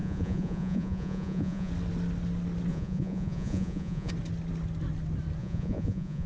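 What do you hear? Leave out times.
Wind buffeting the microphone on a boat on the water.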